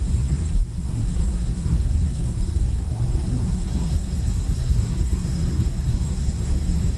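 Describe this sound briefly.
Loud, steady low rumble throughout.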